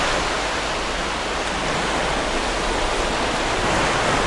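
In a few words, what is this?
surf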